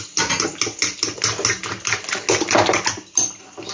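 Metal fork beating raw eggs in a ceramic bowl: quick clicks of the fork against the bowl, several a second, with a brief pause near the end.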